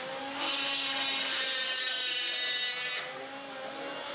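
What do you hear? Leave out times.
Flexible-shaft rotary carving tool with a small burr cutting into wood.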